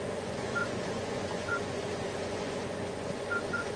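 Nokia E63 keypad tones: four short, identical high beeps as the navigation key is pressed, the last two in quick succession near the end.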